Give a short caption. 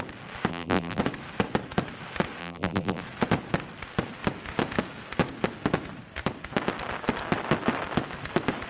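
Aerial firework shells bursting in a dense, rapid barrage of bangs over a steady crackle.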